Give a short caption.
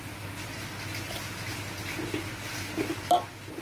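Spatula working rice flour and tapioca into hot coconut milk in a metal pan: soft, wet scrapes and dabs.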